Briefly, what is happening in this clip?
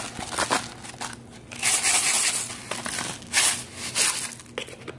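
Intermittent crinkling, clicking and rustling kitchen handling noises as salt and sesame oil are added to a glass bowl of blanched spinach.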